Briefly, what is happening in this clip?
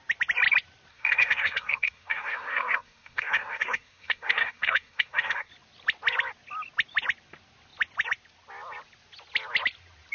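Caged quail calling nonstop: quick runs of short, high, chirping notes overlap with harsher, lower squawking calls.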